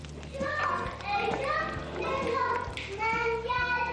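A young child talking in a high-pitched voice.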